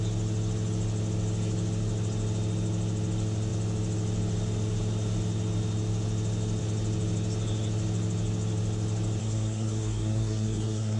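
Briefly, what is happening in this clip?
Gyrocopter engine droning steadily in level flight: one deep, unchanging hum with a constant hiss of rushing air over it.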